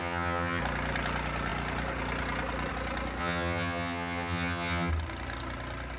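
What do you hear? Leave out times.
Tractor diesel engine running steadily at low revs as the tractor circles at a slow, steady speed.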